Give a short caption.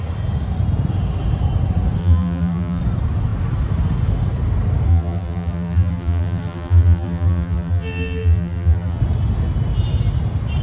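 Dense city traffic of motor scooters, motorbikes and cars moving close by, with a steady low rumble.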